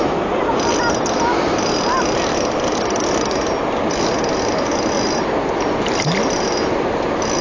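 Fishing reel being wound in spurts, its mechanism giving a fine clicking whir that starts and stops several times.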